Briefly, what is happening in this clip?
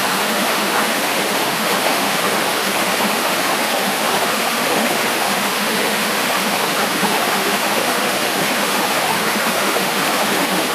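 Steady rush of a flowing stream.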